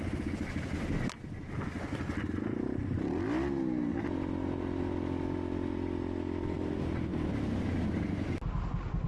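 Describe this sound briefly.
Motorcycle engine running at a steady pace, heard from the rider's helmet.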